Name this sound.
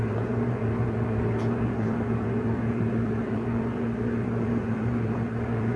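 hum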